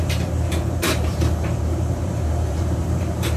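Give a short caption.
Scattered light clicks and knocks of small plastic puto molds and a spoon against a metal tray and a plate as batter is spooned into the molds, over a steady low hum.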